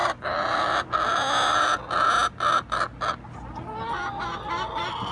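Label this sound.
chicken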